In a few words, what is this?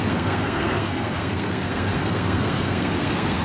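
freight train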